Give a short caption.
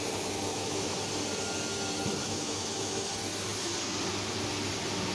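Automated welding gantry at work.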